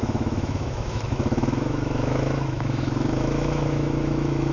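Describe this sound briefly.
A 2021 Polaris 570's single-cylinder engine running steadily on the trail.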